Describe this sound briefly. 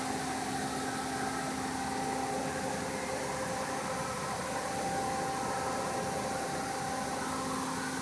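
Sany STC500 truck crane's diesel engine idling steadily while its air conditioning is being recharged: a constant hum with a steady tone running through it.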